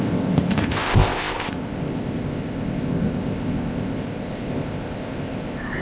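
Steady low hum of an indoor exhibition hall. About a second in comes a sudden sharp knock with a hiss lasting under a second.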